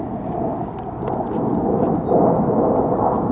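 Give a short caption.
Jet noise from two EA-18G Growlers flying past overhead, each powered by twin General Electric F414 turbofans.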